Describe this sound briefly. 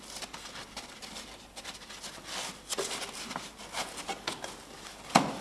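Breathable roofing membrane rustling faintly as it is worked by hand into a roof window's drainage gutter under a timber batten.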